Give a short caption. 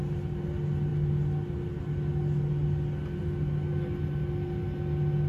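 Cabin noise of an Airbus A319-132 taxiing on the ground: its IAE V2500 engines at idle and the cabin air system make a steady hum with a constant tone and a slow throb in the low hum.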